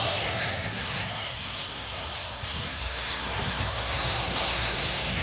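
Semi-trailer truck driving past on a wet motorway: engine drone and tyre hiss that swell and then fall away as it goes by, with more traffic behind it.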